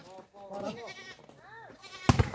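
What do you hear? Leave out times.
A volleyball being hit during a rally.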